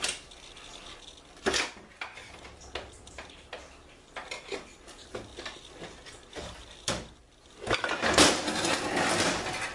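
Shop rag wiping out a Ford C6 automatic transmission case, with scattered metal clinks and knocks from the case and tools being handled. A rough rubbing noise runs for about two seconds from about seven and a half seconds in.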